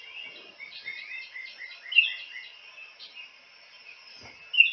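Small birds chirping and twittering: a quick run of repeated short notes in the first couple of seconds, with louder sharp chirps about two seconds in and again near the end.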